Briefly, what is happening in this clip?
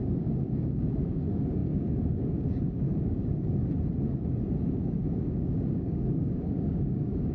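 Steady cabin noise inside an Airbus A320-family jet airliner climbing after takeoff: the deep, even rush of the jet engines and airflow, heard from a window seat over the wing.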